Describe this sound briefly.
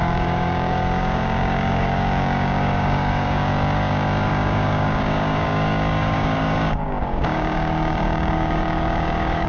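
Chevrolet Camaro SS's 6.2-litre LT1 V8, heard from inside the cabin, pulling hard at full throttle.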